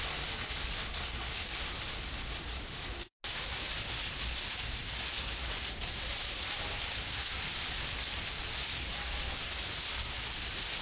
Simulation of leaves rustling. I needed a sound that didn't also include the wind/breeze because I prefer to layer different elements. When I found a dead plant in the basement of my apartment building, I took the opportunity to record some light rustling sounds.
Recorded on May 04, 2021.
Edited on May 09, 2021 to merge the best of the raw recording - there are gaps between each segment.
Zoom h4n Pro with the on-board X-Y mic.
bush, foliage, grass, leaf, leaves, rustle, rustling, tree, trees